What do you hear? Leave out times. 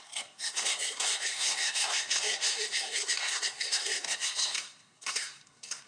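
Metal scraping and clinking.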